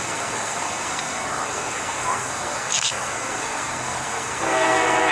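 Diesel locomotive air horn on an approaching freight train, starting suddenly as a long blast about four and a half seconds in over a steady background hiss. A short, high-pitched sound comes about three seconds in.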